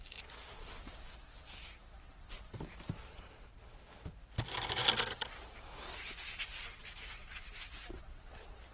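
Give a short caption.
Wooden screed board dragged and scraped through damp sand along a concrete foundation edge, levelling the sand bed.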